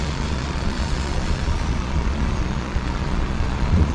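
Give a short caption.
Steady rumble of city traffic from the streets around the park.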